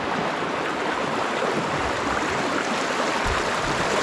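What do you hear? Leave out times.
Shallow river water rushing and splashing over rock ledges in a riffle, a steady, loud rush close to the water.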